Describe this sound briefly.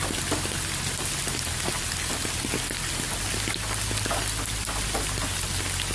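Steady rain falling, a continuous hiss with many separate drops ticking at irregular moments.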